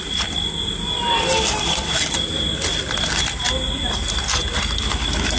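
Aluminium foil crinkling and crackling in irregular, quick little clicks as hands unwrap a crumpled foil parcel of food.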